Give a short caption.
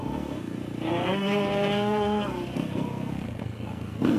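Dirt bike engine running under the rider on a dirt trail, revving and backing off.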